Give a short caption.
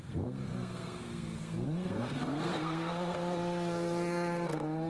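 Performance BMW engines accelerating hard one after another, the engine note climbing and dropping in pitch at each gear change.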